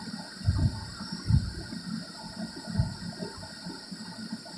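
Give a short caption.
Graphite pencil shading on paper, soft irregular scratching strokes, over a steady background hiss.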